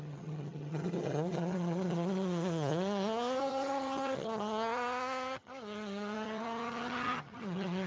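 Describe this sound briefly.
A racing car's engine revving up and falling back again and again under hard driving, with tyre squeal at times. The sound breaks off and changes abruptly several times.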